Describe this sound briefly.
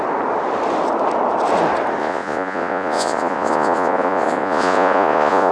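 Steady rushing noise of wind buffeting the microphone on a moving electric unicycle, mixed with the roar of multi-lane highway traffic passing below.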